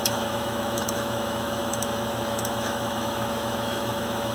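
Steady electrical hum with a few faint, light clicks from a computer mouse as a settings dialog is opened in the CAM software.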